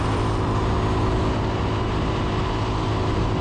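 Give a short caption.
Honda CB 250F Twister's single-cylinder four-stroke engine running at a steady cruising speed, a constant drone under a haze of road and wind noise.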